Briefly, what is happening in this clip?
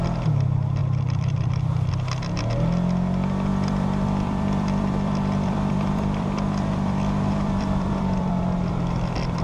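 Side-by-side UTV engine running at a steady cruising speed.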